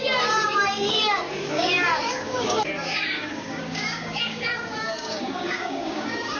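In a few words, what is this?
children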